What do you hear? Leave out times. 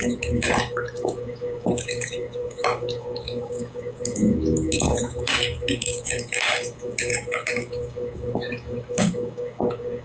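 Close-up eating sounds of spaghetti: wet chewing and mouth clicks, with a metal fork clinking and scraping on the plate as noodles are twirled, in irregular short ticks over a faint steady hum.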